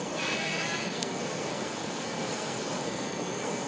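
A brief pitched animal cry lasting about half a second, shortly after the start, over steady outdoor background hiss, followed by a single sharp click.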